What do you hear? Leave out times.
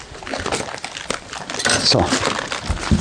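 Waxed butcher paper crinkling and rustling as a wrapped package is handled, faint and irregular.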